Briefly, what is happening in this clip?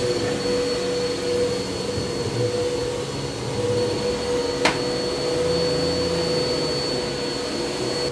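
Upright bagless vacuum cleaner running steadily with a constant whine, sucking through its hose wand.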